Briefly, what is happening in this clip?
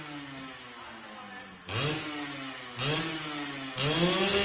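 Yamaha 125ZR two-stroke single-cylinder engine, fitted with four aftermarket performance parts, being revved on the spot.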